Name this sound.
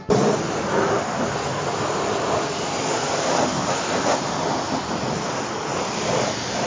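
pressure washer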